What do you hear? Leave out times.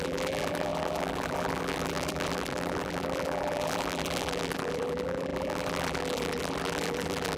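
Honda Civic Si engine pulling through a run of curves, its revs rising and falling with the throttle over steady road and wind noise.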